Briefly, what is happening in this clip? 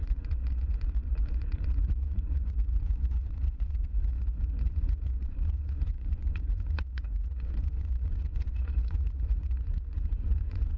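Mountain bike riding over a dirt and grass trail: a steady low wind rumble on the mounted camera's microphone, mixed with tyre noise on the ground and a few sharp rattling clicks from the bike.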